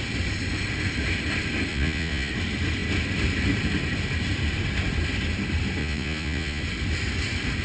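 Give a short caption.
Freight cars rolling past: a steady rumble of steel wheels on the rails.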